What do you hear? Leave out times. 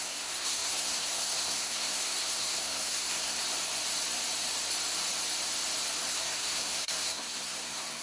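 Syringe production machinery running: a steady hissing machine noise with no distinct beat, which jumps up or down in level a few times.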